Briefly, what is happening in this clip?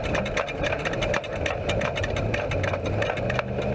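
Off-road race vehicle's engine heard from inside the cockpit, its pitch rising and falling as the throttle changes. A constant rattle and clatter from the chassis runs over it as the car drives across rough dirt.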